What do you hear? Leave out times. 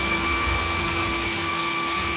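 Hart 20V cordless stick vacuum with a brushless motor running steadily while vacuuming a hardwood floor. A steady motor whine sits over the rush of suction air.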